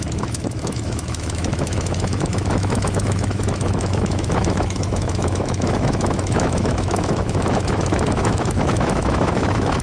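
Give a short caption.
The Packard Merlin V-12 of a 1945 P-51 Mustang running steadily at low taxi power, heard from inside the cockpit behind the spinning propeller.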